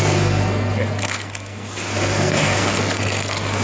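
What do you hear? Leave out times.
Bean packing machinery with a 14-head multihead weigher running: a steady low hum under a constant noisy clatter of frequent knocks and rattles.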